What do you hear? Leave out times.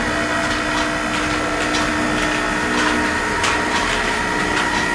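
A steady mechanical hum made of several steady tones, with scattered faint clicks.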